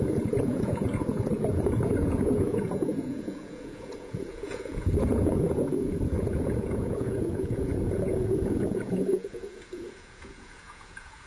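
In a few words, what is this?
scuba bubbles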